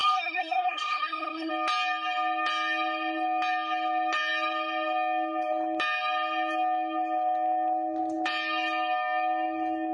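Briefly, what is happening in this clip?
Bronze church bell cast in 1779, 64.5 cm across, swinging.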